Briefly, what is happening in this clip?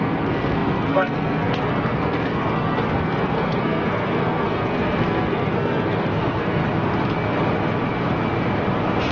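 Steady engine and road noise of a moving bus, heard from inside near the front.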